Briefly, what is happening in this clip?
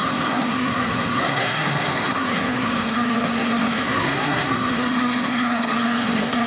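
Snowmobile engine heard from on board while riding.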